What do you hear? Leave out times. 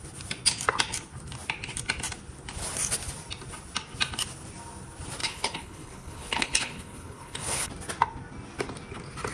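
Irregular metal clicks, clinks and short scrapes of hand tools and timing parts being handled on a BMW N46 cylinder head as the camshaft sprockets are fitted.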